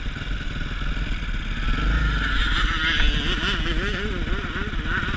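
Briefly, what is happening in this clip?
Dirt bike engine running at low speed, heard from a helmet-mounted camera, with a heavy low rumble throughout.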